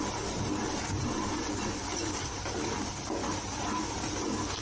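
Wooden spatula stirring simmering daliya (cracked wheat) in a pan, with a low, even cooking noise and a few light scrapes and taps against the pan.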